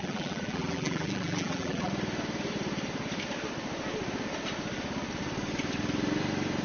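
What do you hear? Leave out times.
Street-stall ambience: people's voices and passing traffic over a steady hiss, with scattered sharp clicks of metal scoops stirring chestnuts and hot stones in the steel roasting pans.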